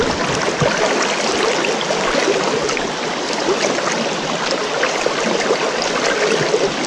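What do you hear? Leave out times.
Fast creek current rushing steadily, the stream running high after rain.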